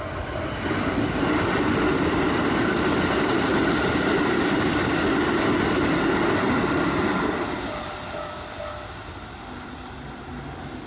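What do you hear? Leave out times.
Japanese level-crossing warning bell ringing over and over as a red Keikyu electric commuter train passes at speed.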